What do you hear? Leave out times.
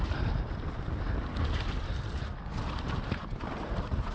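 Wind buffeting the microphone of a camera on a mountain biker descending a trail, over a heavy rumble with constant rattling and clattering from the bike and tyres on the rough surface.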